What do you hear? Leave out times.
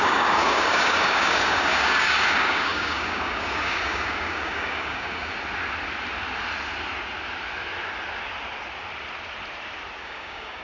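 Boeing 737-800's twin CFM56-7B turbofans at takeoff thrust during the takeoff roll.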